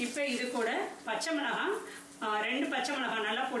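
A woman talking over a faint sizzle of vegetables frying in oil in a small steel kadai, with a couple of light clicks.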